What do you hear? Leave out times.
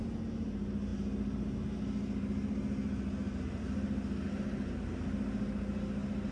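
Volvo EC700 excavator's diesel engine and hydraulics running under load, heard from inside the cab as it digs and swings. The engine note swells and eases with the work.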